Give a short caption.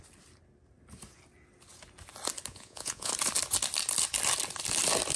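Foil wrapper of a Panini Prizm trading-card pack being torn open and crinkled by hand.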